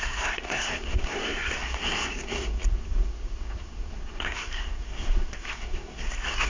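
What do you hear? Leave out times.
Gritty soil blocks crumbled by hand, crunching, with the grit falling into a bowl of water in irregular crackles.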